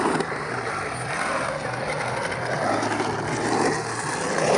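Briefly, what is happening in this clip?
Skateboard wheels rolling over a concrete bowl, a rumble that swells and fades several times as the rider carves through the transitions.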